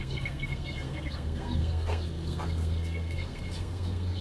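Birds chirping, many short high calls with runs of quick repeated pips, over a steady low rumble that swells in the middle.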